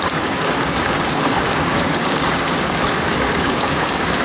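Chopped garlic sizzling in hot cooking oil: a steady frying hiss with small crackles and pops.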